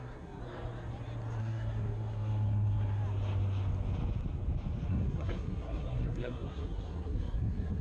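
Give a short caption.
Wind rumbling on the microphone, with faint, distant voices of players calling now and then.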